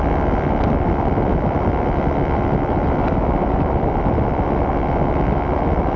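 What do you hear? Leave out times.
Honda RS150R's single-cylinder engine held at about 8,000 rpm at highway speed, under a steady rush of wind on the microphone.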